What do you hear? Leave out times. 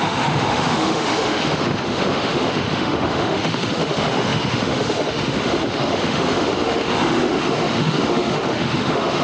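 Passenger train passing close by.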